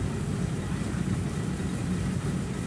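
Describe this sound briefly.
Kubota DC70 combine harvester's diesel engine idling steadily while the machine sits bogged in mud, waiting to be towed out.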